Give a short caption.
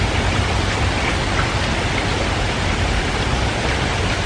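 Light rain falling steadily, an even hiss with a few faint drip ticks, over a low steady rumble.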